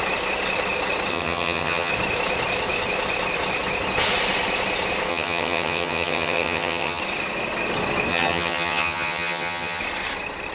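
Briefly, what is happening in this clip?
A truck's warning beeper sounds continuously as one high, fast-warbling tone over the noise of the running truck, with a few sharp clicks.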